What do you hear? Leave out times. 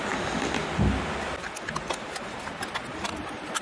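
Small metal hand-tool clicks and snips: a screwdriver on a burner part and tin snips cutting thin sheet metal.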